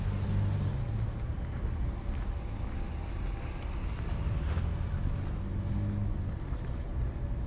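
Wind buffeting the microphone as a steady low rumble, mixed with the drone of road traffic passing on a slushy street, the drone swelling about 4.5 to 5.5 seconds in.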